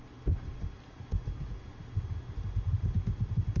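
Typing on a computer keyboard, heard as a quick, irregular run of dull low thuds with faint clicks, after one louder thump about half a second in.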